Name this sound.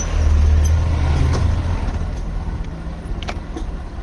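truck engine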